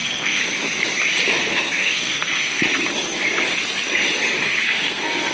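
Forest ambience: insects keeping up a steady high-pitched drone, with a few faint clicks.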